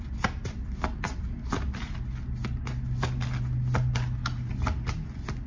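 Tarot cards being shuffled by hand: a quick, uneven run of card slaps and flicks, about three or four a second.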